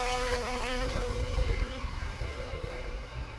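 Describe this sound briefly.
Electric motor and propeller of an RC trainer plane, throttled up for takeoff.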